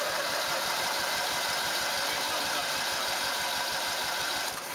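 Twin-cylinder riding-mower engine cranking over on its electric starter for a compression test, with a gauge screwed into one spark-plug hole and the other plug lead off so it cannot fire. It gives an even pulsing of about eight beats a second and stops suddenly near the end. Both cylinders read fairly low compression, which the owner puts down to worn rings or cylinder walls.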